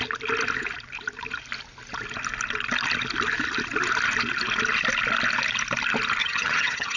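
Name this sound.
water splashing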